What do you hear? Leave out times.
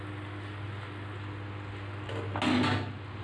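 A metal spoon stirring and scraping through a thick creamy chicken curry in an aluminium pot, with irregular clinks and scrapes against the pot's side.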